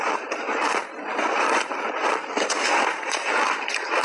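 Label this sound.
ice chewing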